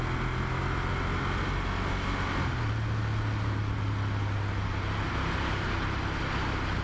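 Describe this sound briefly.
Ducati Monster 1200S's L-twin engine running under way.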